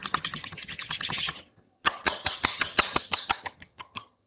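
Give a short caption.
Percussive massage.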